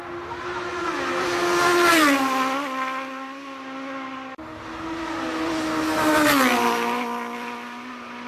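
Two racing motorcycles passing at full speed one after the other, each engine note swelling in loudness and then dropping in pitch as it goes by, about two and six seconds in.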